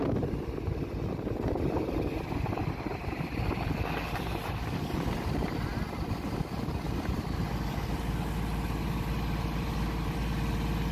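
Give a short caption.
A river ferry's inboard marine engine running steadily under way, a continuous low drone with a steady hum.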